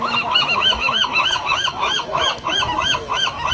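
A gull giving its long call: a fast, even series of loud yelping notes, each rising and falling in pitch, about four a second.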